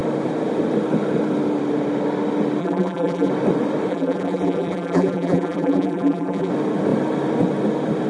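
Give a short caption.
Car driving at a steady speed: a constant engine drone with an even hum of tyre and road noise, unchanging throughout.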